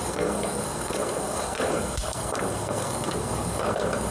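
Pliers clicking and knocking against a metal lock nut and the sheet-metal box as the nut on the power cable connector is snugged tight, with one sharp metallic click about two seconds in.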